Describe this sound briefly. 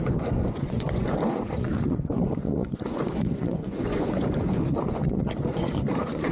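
Vitus Sommet 29 enduro mountain bike ridden fast down rocky singletrack: knobby tyres crunching and rattling over loose stones and rock, with a constant run of small knocks and clatters from the bike. Steady wind rush on the microphone underneath.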